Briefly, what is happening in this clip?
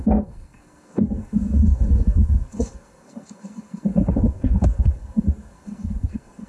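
Fish pieces and sliced vegetables being pressed and packed down into a glass quart jar with a wooden muddler and by hand.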